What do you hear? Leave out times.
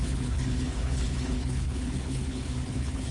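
GE Dash-9 diesel-electric locomotives passing close by as they haul a loaded tank-car train: a steady low engine drone that eases slightly as the last unit goes by.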